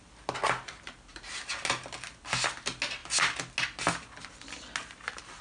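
Tarot cards being slid across a tabletop and picked up from a spread: a run of short papery scuffs and taps, some card rubbing on card.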